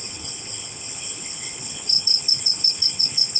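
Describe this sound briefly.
Insect chirping in the night.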